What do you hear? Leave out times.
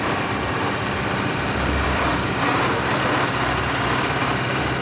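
Four-wheel-drive vibratory roller compactor running steadily, its engine droning evenly with a deep low hum that drops out and comes back several times.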